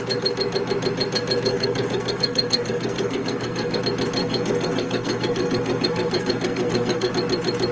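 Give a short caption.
Milling machine running steadily while its cutter machines an aluminum part, making a fast, even pulsing sound over a constant tone.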